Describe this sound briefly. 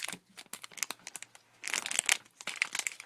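Trading-card pack wrappers being crinkled and torn open, and cards handled, in irregular crackling bursts.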